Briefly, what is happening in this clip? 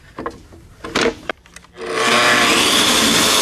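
A few knocks and clicks.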